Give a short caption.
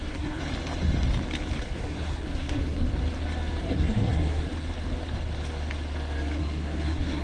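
Caterpillar 140M motor grader's diesel engine running steadily under load, its pitch shifting a little at times as the machine works, with gusts of wind buffeting the microphone.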